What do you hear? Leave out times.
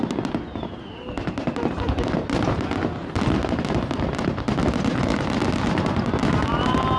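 Aerial firework shells bursting over and over in quick succession: a dense run of bangs and crackle.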